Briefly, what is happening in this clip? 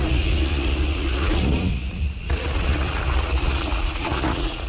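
Enduro mountain bike ridden fast.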